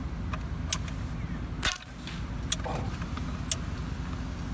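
A single sharp crack of a pellet air rifle fired from the truck's window about one and a half seconds in, over the steady low rumble of the idling truck. A few faint clicks come before and after the shot.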